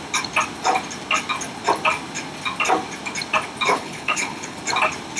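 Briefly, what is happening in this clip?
Mechanical pocket watch ticking steadily and faintly, a continuous run of short, sharp ticks of uneven loudness.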